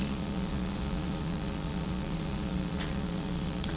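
Steady electrical mains hum, a constant low buzz of several even tones, with one small click near the end.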